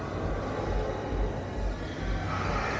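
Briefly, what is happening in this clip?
Low, uneven rumbling and thudding from handling noise on a handheld camera's microphones as it is carried along.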